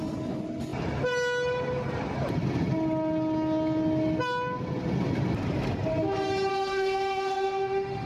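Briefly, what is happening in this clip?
Train two-tone horn sounding again and again.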